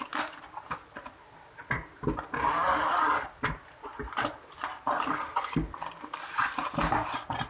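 Clear plastic cling film crinkling and crackling as it is stretched and pressed around a plastic tub, with scattered clicks and taps from handling the tub. There is a longer rustle about three seconds in.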